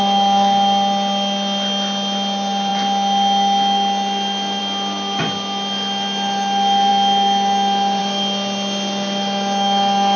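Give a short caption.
Stepper motor of a V-Slot Mini V linear actuator, driven by an A4988 stepper driver, humming at one steady pitch as it runs the gantry plate along the rail. The hum rises and falls slowly with the travel.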